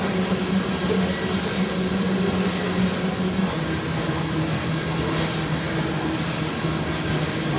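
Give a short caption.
Coal train hopper cars rolling past at speed: a steady rumble of steel wheels on rail.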